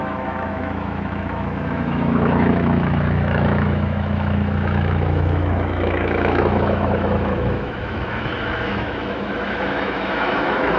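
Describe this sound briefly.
Eurocopter EC135 police helicopter flying overhead, the steady beat of its rotor and the whine of its twin turbines.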